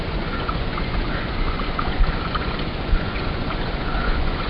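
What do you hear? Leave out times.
Water sloshing and splashing around a fishing net being handled by hand at the surface, with a few small knocks.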